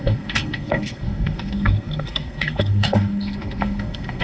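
Light, irregular clicks and taps of hands working a toothed rubber timing belt onto the cam sprockets of a Subaru EJ25 engine, with a sharper tap about a second in and another around three seconds.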